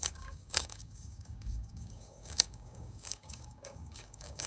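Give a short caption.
Plastic clicks and scrapes of a Rubik's cube's layers being twisted, coming irregularly.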